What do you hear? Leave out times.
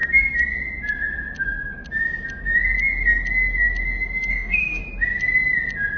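A person whistling a slow, wandering tune, one clear pitch gliding between notes over a low steady rumble.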